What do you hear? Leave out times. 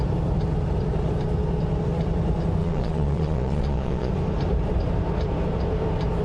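Semi truck's diesel engine and tyre noise heard from inside the cab while cruising at highway speed: a steady drone with faint, evenly spaced ticks.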